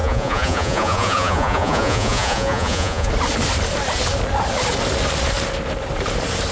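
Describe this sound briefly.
Wooden fishing canoe under way at speed on choppy sea: a steady motor drone under the rush and splash of water along the hull, with wind buffeting the microphone.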